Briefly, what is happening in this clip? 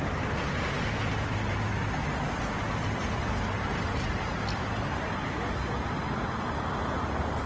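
City street traffic.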